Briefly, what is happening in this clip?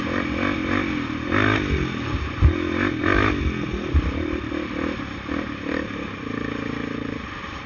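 Honda 400EX quad's air-cooled single-cylinder four-stroke, bored to 440 with stage 2 Hot Cams, rejetted and breathing through a Pro Circuit T-4 aftermarket muffler, revving up and dropping off again and again as it is ridden hard around a dirt track.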